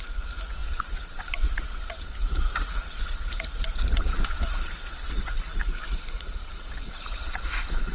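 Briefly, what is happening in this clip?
Kayak paddle strokes dipping and splashing in flat lake water, with small splashes and water moving along the hull over a low rumble of wind on the microphone. A faint steady high tone runs underneath.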